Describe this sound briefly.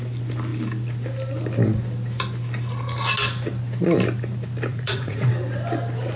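A metal spoon clinks and scrapes against a glass food container as food is scooped up, in irregular sharp clinks, with chewing in between. A steady low hum runs underneath.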